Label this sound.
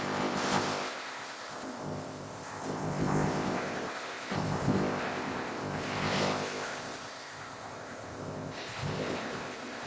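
ocean waves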